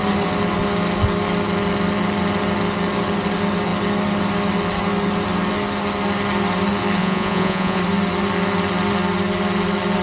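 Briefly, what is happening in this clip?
DJI Mavic Air 2 quadcopter hovering close by: the steady hum of its four motors and propellers, a strong low tone with a stack of higher tones held level. There are a few brief low bumps on the microphone.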